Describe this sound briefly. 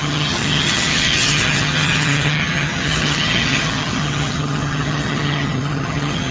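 ATV engine running under load.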